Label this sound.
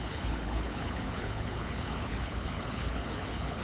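traffic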